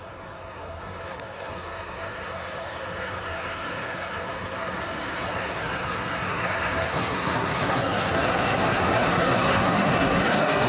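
Tractor with a front-mounted snow plow blade pushing snow along the road: engine and the rushing scrape of the blade in snow, growing steadily louder as it approaches.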